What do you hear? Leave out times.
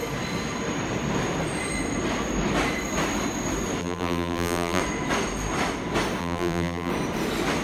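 New York City Subway R142/R142A train running into the station on curved track.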